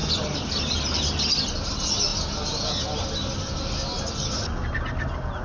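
Dense, high-pitched chattering of many caged lovebirds, cutting off suddenly about four and a half seconds in, with a steady low hum underneath.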